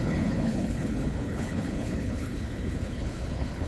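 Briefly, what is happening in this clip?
Freight cars of a long mixed freight train rolling past close by: a steady, loud rumble of steel wheels on rail.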